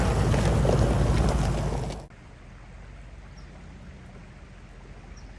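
Range Rover Sport idling while standing in a shallow stream, with water running around it. About two seconds in, the sound cuts off suddenly to a much quieter, steady rush of stream water.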